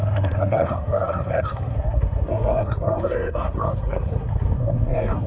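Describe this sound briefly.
UTV engine running at low speed as the side-by-side rolls up to a stop.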